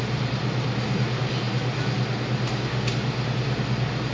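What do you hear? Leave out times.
Steady low hum of running machinery.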